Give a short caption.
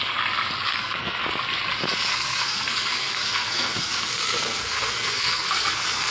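Battery-powered plastic Thomas toy train running around plastic track: a steady, noisy rattle of its small motor, gears and wheels, with scattered small clicks.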